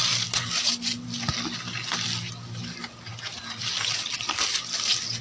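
Night-flowering jasmine (shewali) leaves rustling and snapping off as they are plucked by hand, with a few sharp clicks spread through.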